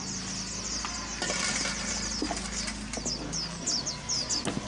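Kitchen knife scoring a raw fish fillet on a banana leaf over concrete: quiet slicing strokes, with a few sharp knife taps against the hard surface, the loudest two near the end.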